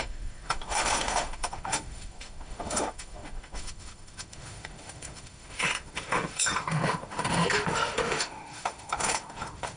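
Irregular clinks and knocks of metal parts being handled: a removed driveshaft and its U-joint yoke being picked up and moved about.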